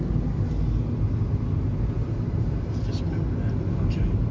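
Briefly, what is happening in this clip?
Steady low rumble of a car's engine and tyres on the road, heard from inside the moving car, with a steady hum and a few faint clicks.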